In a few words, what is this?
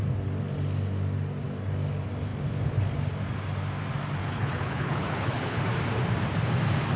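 jet airliner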